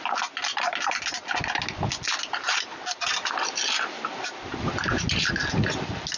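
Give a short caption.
Thin aluminium beer can being bent and torn apart by hand: rapid metallic crinkling and crackling.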